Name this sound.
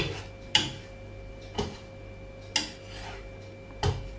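spatula on pan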